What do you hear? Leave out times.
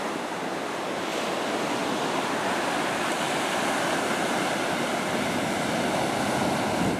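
Ocean surf breaking and washing up a sand beach, rising and easing in slow swells, with wind on the microphone.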